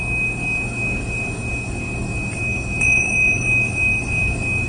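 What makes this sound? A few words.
tingsha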